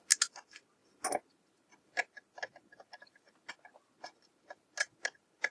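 Irregular light metallic clicks and ticks, a few a second, from hookup wire and needle-nose pliers being worked against a panel-mounted BNC connector as the wire is bent and fed through the connector's contact for crimping.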